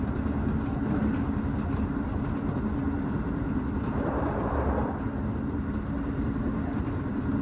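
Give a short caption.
Tobu 6050 series electric train running at speed, heard inside the leading car: a steady motor and gear hum over wheel-on-rail rumble.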